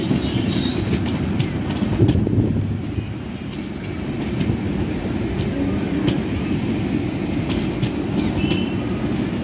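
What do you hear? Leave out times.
LHB passenger coaches of a Shatabdi Express rolling past close by on a curve: a continuous steady rumble of wheels on rail with frequent short clicks as the wheels cross rail joints.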